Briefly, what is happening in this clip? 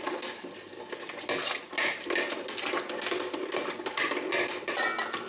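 Tomato strainer being worked: a plastic plunger presses roasted tomatoes down into the hopper, with rapid, irregular clicking and knocking throughout.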